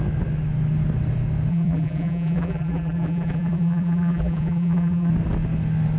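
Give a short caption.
Snowmobile engine running steadily under way, with wind rushing over the microphone.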